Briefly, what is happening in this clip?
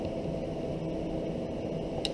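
Steady low background hum and hiss.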